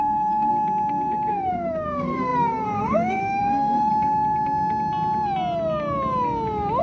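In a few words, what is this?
police siren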